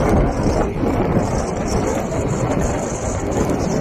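A vehicle driving on a wet dirt road in rain: a steady low rumble of tyres and road noise, with rain on the windscreen. A thin high hiss joins about one and a half seconds in.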